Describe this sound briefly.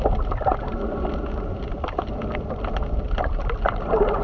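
Muffled sea water sloshing and gurgling around the camera, with a low rumble and many small scattered clicks.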